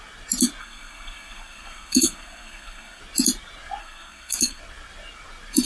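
Five faint clicks of a computer mouse button, each a quick press-and-release pair, spaced about a second and a half apart.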